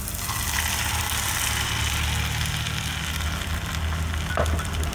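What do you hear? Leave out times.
Bread and beaten egg frying in a non-stick pan, a steady sizzle.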